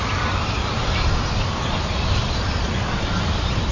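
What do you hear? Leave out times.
Outdoor ambience: a steady low rumble with faint, scattered bird chirps over it.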